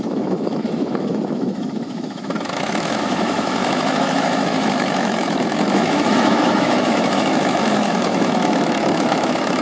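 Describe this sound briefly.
Fordson Major tractor's engine running under load as it pulls a trailer heaped with sand over soft ground.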